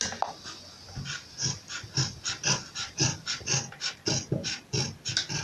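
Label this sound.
scissors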